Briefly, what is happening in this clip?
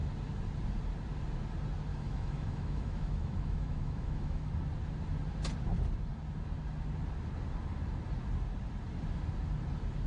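Steady road and engine noise heard inside the cabin of a car cruising on a wet highway, mostly a low rumble.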